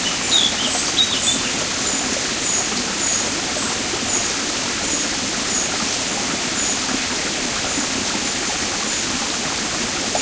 Creek/Brook and Birds (Eiderbach in Rhineland-Palatinate)
A recording of the small Eiderbach brook flowing through the Eiderbachtal in Rhineland-Palatinate. Occasional birdsong can be heard. The recording was taken at an idyllic spot where the small creek flows over pebbles and around rocks, in the dense vegetation of trees and bushes.
The recording was made on 3th July 2022 at 11:40 am with my Huawei P10 lite, no additional processing was applied.
ambient, babbling, birds, brook, creek, field-recording, forest, nature, rivulet, water